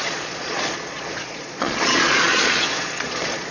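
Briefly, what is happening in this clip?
Boneless chicken pieces sizzling and bubbling in oily spiced masala in a steel pot at the bhuna (browning) stage.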